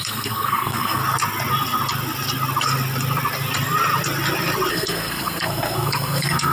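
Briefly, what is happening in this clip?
Close-miked eating sounds.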